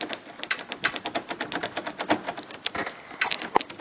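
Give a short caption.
Key being worked back and forth in a VW Passat B5 door lock cylinder: rapid, irregular metallic clicking and rattling as the cylinder, loosened by its Torx screw, is wiggled out of the door handle.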